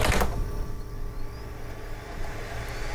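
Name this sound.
keyboard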